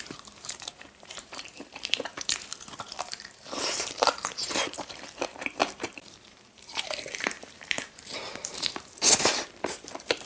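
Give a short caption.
Close-up eating sounds of spicy mala-sauced chicken wings and drumsticks: bites, wet crunches, sticky mouth smacks and chewing, coming in quick irregular clicks.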